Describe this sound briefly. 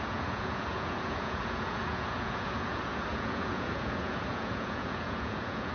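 Steady background noise.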